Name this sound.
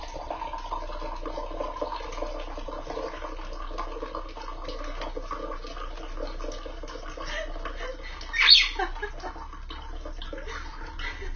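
parrot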